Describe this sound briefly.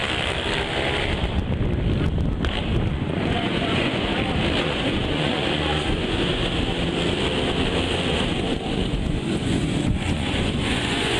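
Racing quad ATV engines running and revving around a dirt track, their pitch rising and falling as the riders accelerate and back off.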